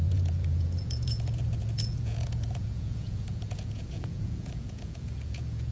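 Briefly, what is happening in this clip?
Scattered small metallic clicks and rattles of a revolver being reloaded by hand, cartridges handled and pushed into the cylinder.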